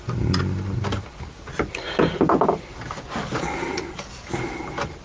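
Hand tools and small metal parts handled on a workbench: pliers set down and a screwdriver worked at the nuts and washers, giving a few sharp clicks and taps, the loudest about halfway through.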